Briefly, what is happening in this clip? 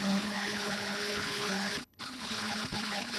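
Cordless power tool running as it scores through the fiberglass laminate of a boat transom, a steady motor drone with a buzzing edge.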